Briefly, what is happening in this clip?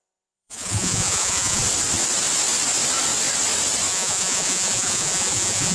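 Heavy storm rain pouring onto flooded ground and standing water, a dense steady hiss.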